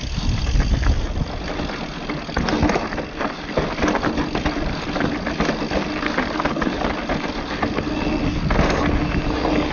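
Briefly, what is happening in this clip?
Enduro mountain bike ridden downhill over rough dirt and rock: tyres on loose ground with a constant rattle and many sharp knocks from the bike over bumps, and a low rumble on the microphone.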